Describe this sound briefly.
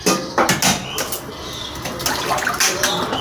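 Sharp knocks and clatters with splashing water as cut fish pieces are handled and washed by hand in a steel bowl.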